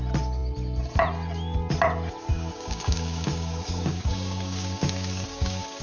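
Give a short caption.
A knife chopping red bell pepper on a wooden cutting board.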